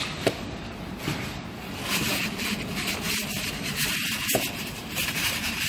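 Dry cloth rubbing over the metal cover of a motorcycle's handlebar brake fluid reservoir, wiping it clean in many quick scrubbing strokes from about two seconds in. A single sharp click comes shortly before.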